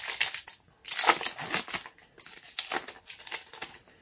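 Baseball cards being handled and flicked through by hand: papery rustling in several short bouts.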